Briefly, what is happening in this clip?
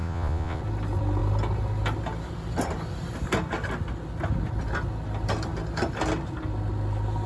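JCB 3DX backhoe loader's diesel engine running as the backhoe digs soil, its steady note dipping briefly several times as the load changes.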